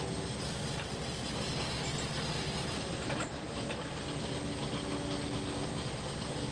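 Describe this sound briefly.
Hitachi EX-series hydraulic excavator running steadily, its diesel engine joined by a pitched hydraulic drone that comes and goes as the boom and bucket move.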